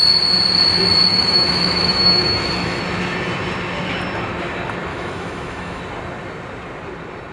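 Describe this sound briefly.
Freight train of loaded tank cars rolling past, wheels rumbling and squealing on the rails.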